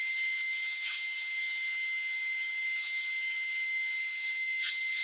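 Shop vacuum hose sucking dirt and debris out of the base of an old cast-iron vise: a steady rush of air with a high, steady whistle from the nozzle.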